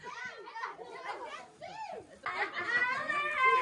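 Indistinct chatter of several voices, children among them, louder in the second half.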